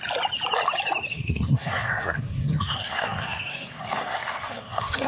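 An animal's rapid trilling call, falling slightly in pitch, heard twice, over low splashing of water.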